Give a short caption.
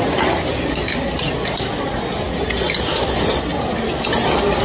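Knife-cut noodles (kalguksu) being slurped, with metal chopsticks and spoons clicking against ceramic bowls several times, over the chatter of a busy market eatery.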